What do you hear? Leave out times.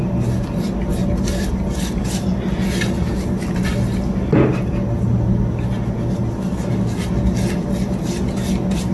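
Soft rubbing and scraping of a brush working wood stain onto a pine board.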